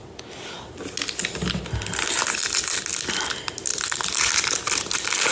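The shiny wrapper of a trading-card pack being torn open and crinkled by hand. The crackling starts about half a second in and grows louder toward the end.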